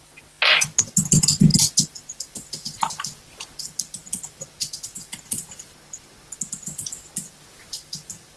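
Computer keyboard and mouse being used: a quick run of keystrokes between about a half and one and a half seconds in, then faint, scattered clicks.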